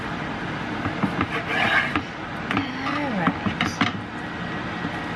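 Chef's knife slicing through raw chicken breast on a wooden cutting board: scraping, rubbing strokes with a few sharp taps of the blade against the board.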